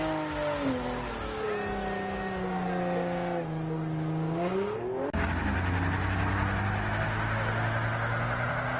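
Car engine held at high revs during a burnout, its pitch sagging slowly and then climbing again, with tyre noise. About five seconds in the sound changes abruptly to a steadier engine drone under a rough hiss of spinning tyres.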